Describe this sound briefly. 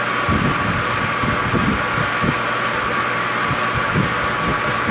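Metal lathe running at slow speed with the half-nuts engaged on the lead screw, the carriage feeding along to chase a thread: a steady mechanical hum and hiss with irregular low thumps from the drive.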